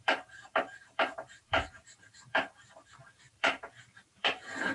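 A scatter of short, irregular clicks and taps, about nine in five seconds.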